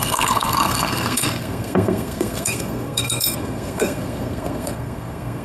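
Water pouring softly into a glass bowl of gram flour, then a whisk beating the gram-flour batter and clinking sharply against the glass bowl several times at irregular intervals.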